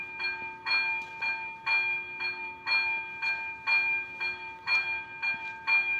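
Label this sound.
crossing bell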